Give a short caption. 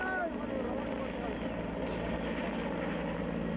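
Helicopter's rotor and turbine engine running steadily at full power as it lifts off from a dusty field and climbs away.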